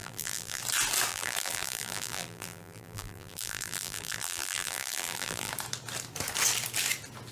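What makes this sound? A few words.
card wrapper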